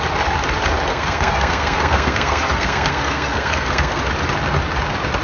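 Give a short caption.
O scale model freight cars rolling past on three-rail track.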